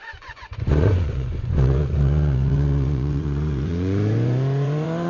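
A motorcycle engine comes in loudly about a second in and runs with a brief dip in revs. It then revs up, its pitch climbing steadily over the last two seconds.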